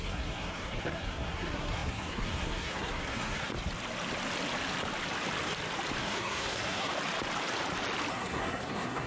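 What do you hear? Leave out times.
Shallow, rocky stream running fast over stones and small drops: a steady rush of water.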